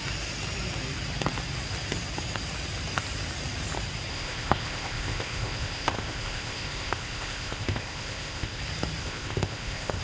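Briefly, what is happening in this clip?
Steady rain falling through tree foliage, with irregular sharp taps of drops hitting leaves and branches. A thin, steady high whine runs underneath.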